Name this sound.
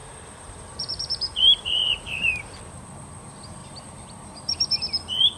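songbird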